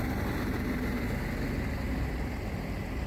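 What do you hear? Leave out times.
SNCF X 73500 diesel railcar running as it approaches.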